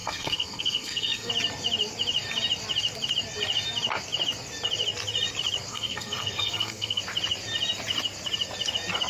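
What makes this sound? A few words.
cricket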